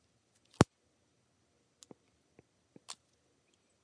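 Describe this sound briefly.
Sharp, isolated clicks at irregular intervals, about a dozen of them, with near silence between.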